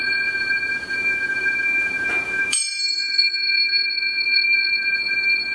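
A pair of Biosonic C and G alloy tuning forks ringing together, several steady tones sounding at once as overtones. About halfway through a sharp metallic tap sets fresh high ringing going, which fades while the main tones carry on.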